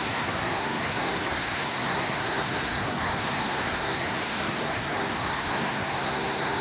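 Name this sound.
ambient noise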